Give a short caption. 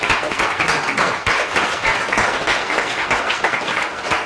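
Audience applauding.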